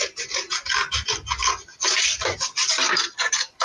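Scissors cutting through painted paper in a run of short, crisp snips, several a second, as a paper cut-out is cut around its outline.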